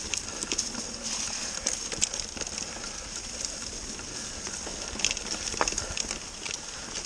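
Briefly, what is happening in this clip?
Mountain bike riding over a dirt trail covered in dry leaves: tyres rolling over leaves and ground.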